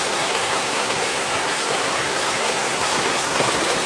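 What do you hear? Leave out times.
Steady rushing of a mountain creek and small waterfall cascading over boulders.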